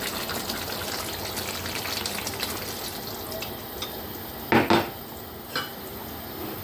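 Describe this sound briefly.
A metal spatula stirring curry in a wok, clanking against the pan's side: a few knocks early on.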